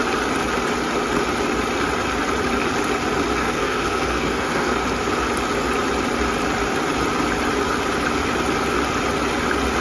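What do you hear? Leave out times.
Water boiling and sizzling steadily under the glass lid of a gyoza pan on an induction cooktop, together with a steady hum.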